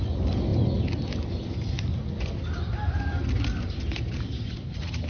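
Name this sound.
chicken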